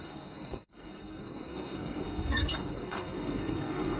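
Crickets chirping in a steady, fast-pulsing high trill, with a brief total dropout about a second in.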